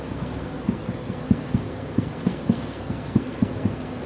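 Marker tip knocking and scraping on a whiteboard as characters are written: a series of short, soft knocks about three a second, over a steady low hum.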